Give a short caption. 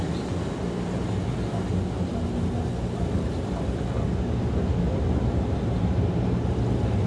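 Automatic tunnel car wash heard from inside the car.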